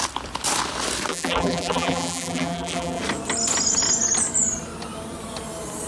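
Audi S6 Avant's power tailgate opening: a few sharp clicks as the latch releases, then the steady hum of the tailgate motor as it lifts, stopping near the end.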